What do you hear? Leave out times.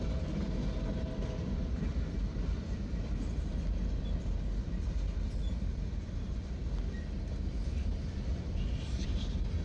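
Freight train cars, covered hoppers and boxcars, rolling past close by: a loud, steady rumble of steel wheels on the rails with scattered clicks.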